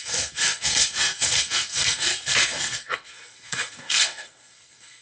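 A kitchen knife sawing back and forth through a block of styrofoam, with quick scraping strokes about four a second that stop about three seconds in. Two sharp sounds follow about a second later, the second of them loud.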